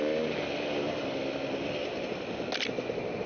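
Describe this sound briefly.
Off-road motorcycle engine revving up and easing off again and again as it is ridden, with a few sharp knocks.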